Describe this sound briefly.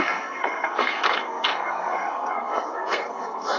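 Scattered knocks and rustling over a steady background noise.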